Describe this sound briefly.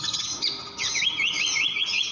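Kolibri ninja (konin) sunbird singing: bouts of fast, high-pitched trilling chatter broken by quick rising and falling sweeps, with short pauses between bouts. A faint steady tone runs underneath.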